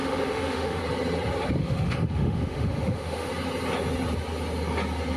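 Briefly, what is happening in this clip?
JCB crawler excavator's diesel engine working hard, a loud steady drone, with heavy rumbles of soil pouring from the bucket into a steel dump-truck bed.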